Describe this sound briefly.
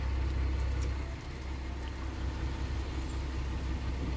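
Boat engine running steadily with a low hum.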